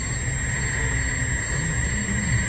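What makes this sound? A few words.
insects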